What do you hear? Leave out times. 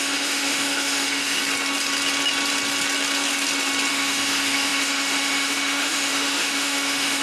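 A 1200-watt Novena Blackberry electric blender running loud and steady while it grinds whole cinnamon sticks to powder in its steel jar.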